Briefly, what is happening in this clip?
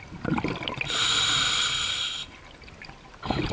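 A scuba diver breathing underwater through a regulator.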